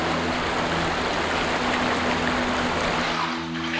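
Floodwater sloshing and swirling as a person wades through it indoors, easing off about three seconds in.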